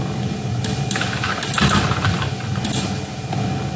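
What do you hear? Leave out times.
Computer keyboard typing in short runs, with scattered single clicks between them, over a faint steady hum.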